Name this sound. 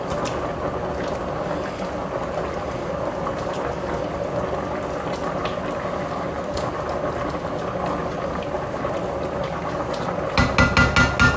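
stew pot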